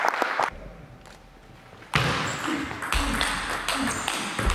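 Table tennis ball clicking off the bats and the table in quick succession, a lull of about a second and a half, then clicks again with short shouts from the players.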